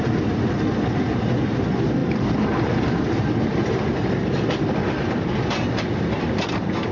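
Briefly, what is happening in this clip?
Interurban tram railcar running along the track, heard from the driver's cab.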